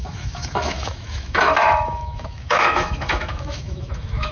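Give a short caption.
Aluminium stepladder being picked up and moved.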